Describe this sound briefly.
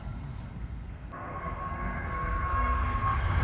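Jet airliner flying low overhead.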